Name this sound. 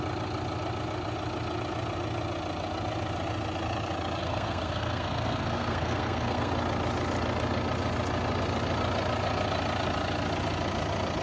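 tractor engine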